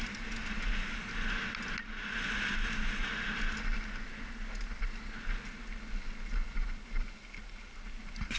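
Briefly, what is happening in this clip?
Mountain bike descending dirt singletrack at speed: steady tyre and wind noise on the camera's microphone, with the bike rattling and a few sharp clicks over bumps.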